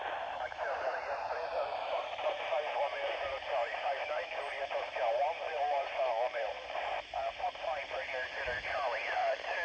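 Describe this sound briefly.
Amateur radio operators' voices relayed through the AO-91 satellite's FM downlink and heard from a Yaesu FT-470 handheld's speaker: thin, hissy radio speech from a busy pass.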